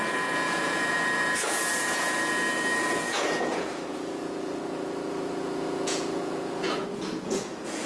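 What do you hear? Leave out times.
Stockholm Metro C6 subway car departing a station.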